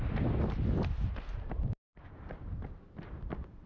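Running footsteps on a paved path, about three strides a second, over a heavy rumble of wind and handling on the handheld camera's microphone. The sound cuts out suddenly for a moment near the middle, then the footfalls continue a little quieter.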